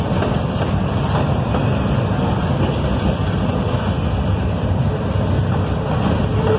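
Intermodal freight cars of a passing train rolling by, a steady rumble of wheels on rail with faint clicks. A faint steady whine comes in near the end.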